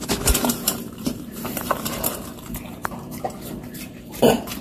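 American Bully puppy eating scrambled egg from a stainless steel bowl: quick, scattered licking and chewing clicks, with one louder knock about four and a half seconds in.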